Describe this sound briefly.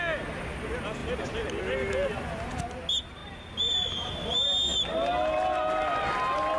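Footballers shouting across the pitch.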